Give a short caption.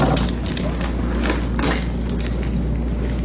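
Metal jewelry being handled: a silver chain necklace clinking and rattling as it is lifted and gathered off a display bust.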